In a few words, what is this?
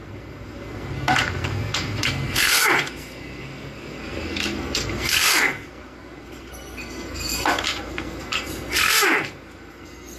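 impact wrench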